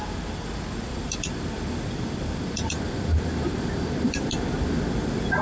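Computer mouse clicking faintly: three pairs of quick clicks about a second and a half apart, with a soft low thump near the middle.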